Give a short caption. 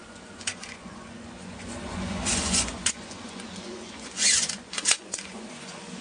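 Irregular clicks, clinks and knocks of hand assembly: small metal latch clips and screws being handled and set against laminated MDF table panels, some of the clicks in quick clusters.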